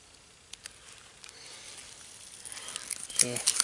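Hands handling and pulling apart a block of ballistics gel: faint wet squishing with a few small sharp ticks, followed by a man's voice near the end.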